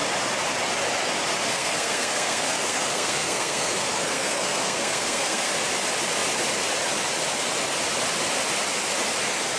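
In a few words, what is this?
wind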